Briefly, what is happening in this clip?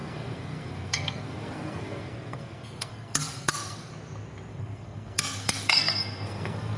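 A metal tool knocking and clinking against an alloy wheel's centre bore to get the old centering ring out: a scattering of sharp metallic knocks.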